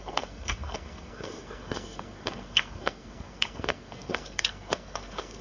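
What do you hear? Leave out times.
Close-up chewing and crunching of a crunchy lotus-stem salad with raw lettuce leaves.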